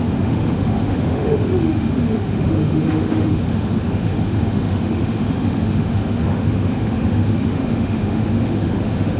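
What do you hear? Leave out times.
Steady low cabin roar inside an Airbus A380 descending on final approach, from its engines and the air rushing past the fuselage.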